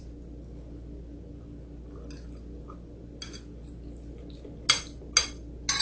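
Metal spoon and fork tapping and scraping on a ceramic plate: a few faint taps, then three sharp clinks near the end.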